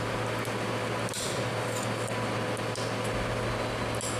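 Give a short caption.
Metal spatula scraping and ticking against a 3D printer's glass bed as it pries off a printed keychain: a few short, sharp scrapes.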